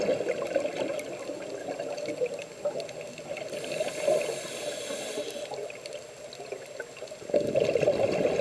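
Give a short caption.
Scuba diver's breathing through a regulator, heard underwater: a hiss on each inhale.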